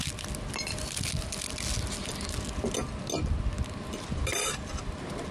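Crisp, flaky layered chudu pastry crackling and crunching as it is torn in two by hand, a dense run of crackles followed by a few separate louder cracks.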